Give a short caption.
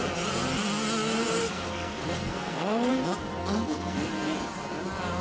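Motocross bikes racing with their engines revving.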